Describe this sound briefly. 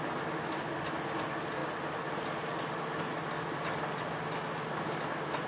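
The ferry's engine runs steadily while the boat is under way.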